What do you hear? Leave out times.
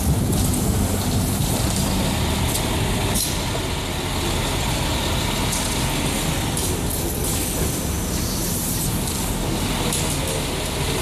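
Heavy utility truck's engine idling steadily, mixed with the rumble of street traffic.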